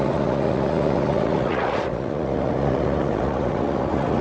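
Paramotor engine and propeller running at a steady flying throttle, a continuous drone.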